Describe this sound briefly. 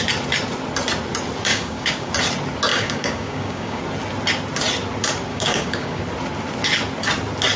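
Metal chopsticks clinking and scraping against a stainless steel saucepan as noodles in thick black sauce are stirred and tossed.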